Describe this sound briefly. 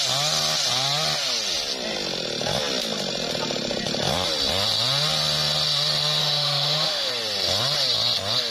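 New West 628 two-stroke chainsaw cutting through branches of a felled tree, the engine revving up and dropping back again and again, with a few longer stretches held at full throttle.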